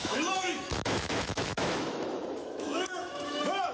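A rapid string of gunshots from a police officer's rifle, about half a dozen shots in under a second, heard through a body camera, with men shouting around them.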